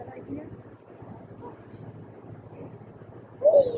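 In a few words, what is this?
voice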